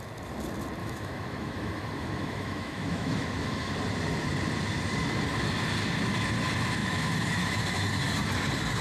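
Kobe Municipal Subway Kaigan Line linear-motor train pulling into an underground station, its rumble growing steadily louder as it comes alongside the platform, with a steady high whine over it.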